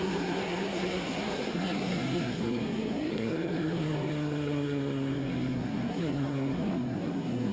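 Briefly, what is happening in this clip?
Corvette C6 sports sedan race car's V8 engine at full racing load: the note climbs through the revs and drops sharply at each of several gear changes, with longer falling stretches as the car slows for corners.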